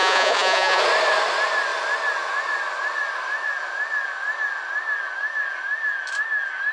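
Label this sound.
electric train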